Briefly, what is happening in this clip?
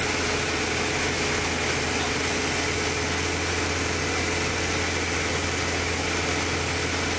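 Light aircraft's piston engine and propeller droning steadily, heard inside the cockpit.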